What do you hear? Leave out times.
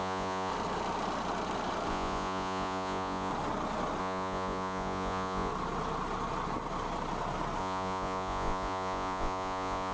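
1998 Ford F-Series water truck's engine idling steadily, heard from inside the cab.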